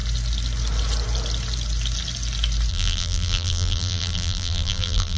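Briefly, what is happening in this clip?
Half-and-half sauce heating in a pan on the stove: a steady sizzle with small crackles and a low hum underneath.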